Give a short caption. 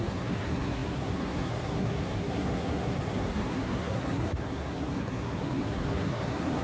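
A mountain stream rushing over rocks and small cascades.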